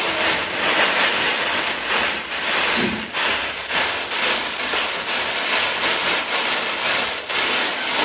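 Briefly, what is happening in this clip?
Hundreds of matchsticks burning in a chain: a steady hiss of flame with dense fine crackling, like rain on a surface.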